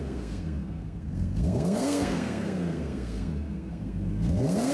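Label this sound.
car exhaust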